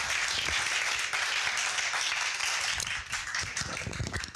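Audience applauding, many people clapping together; the clapping thins out near the end.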